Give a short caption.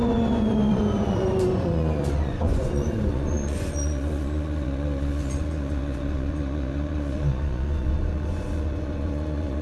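Heard from inside a 2005 New Flyer D40LF bus.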